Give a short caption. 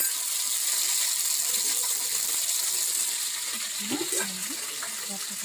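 Hot oil sizzling as sliced garlic fries in an aluminium pot, with a ladle stirring and clinking against the pot a couple of times.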